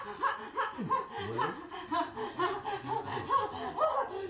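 A person's rhythmic, laugh-like vocal huffs, repeated about three to four times a second in an unbroken pulse.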